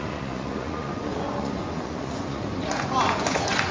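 Tennis stadium crowd murmuring and chattering while waiting on a line-call review. About three seconds in it swells into a rising collective reaction of voices with a few claps as the result comes up.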